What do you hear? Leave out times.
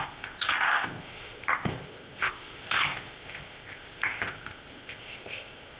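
Large hollow plastic Mega Bloks First Builders bricks clacking and clicking irregularly as they are picked up, pressed together and set down.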